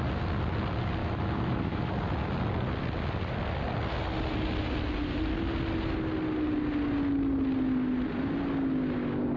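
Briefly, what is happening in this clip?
Yamaha MT-10's crossplane inline-four engine running at speed under heavy wind rush on the microphone.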